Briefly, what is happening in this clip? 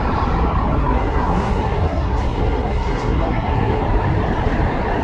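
Steady low rumble of distant traffic, with no distinct events.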